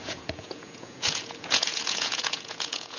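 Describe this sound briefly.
Plastic bags and food wrappers crinkling and rustling as they are handled close to the microphone. The crinkling comes as many small crackles.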